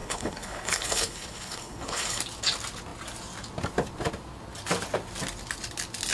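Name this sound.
card pack wrapper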